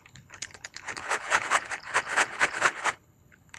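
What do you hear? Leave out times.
Insects calling: a steady high-pitched whine throughout.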